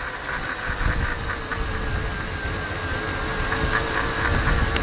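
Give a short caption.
Bachmann large-scale model rail truck's small electric motor and gearing whining steadily as it runs along garden railway track, heard from right on the vehicle. Sharp clicks come now and then from the wheels crossing rail joints and track, over a low rumble.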